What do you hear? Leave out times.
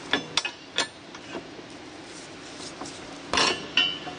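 Irregular metallic clinks and knocks as bolts, washers and the steel tow hitch bracket are handled and fitted by hand against the vehicle's hitch side arms, over a steady low hum.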